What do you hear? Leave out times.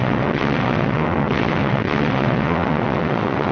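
Artillery barrage.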